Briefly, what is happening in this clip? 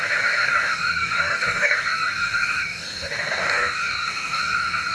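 Frogs croaking.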